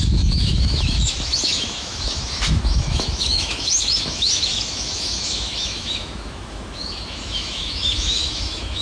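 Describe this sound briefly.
Small birds chirping and twittering almost without a break.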